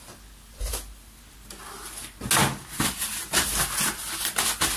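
Handling noises at a worktable: a soft knock about half a second in, then from about halfway a quick run of crinkly rustles and clicks.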